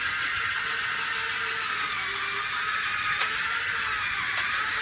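LEGO Technic model car's motors and sequential gearbox whirring steadily as it drives, with a faint whine that wavers in pitch. There are two small clicks in the second half.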